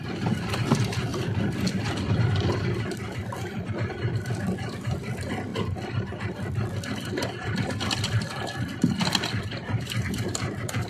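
Small fishing boat's engine running steadily, with the whirring of a spinning reel being wound in. A quick run of sharp clicks near the end.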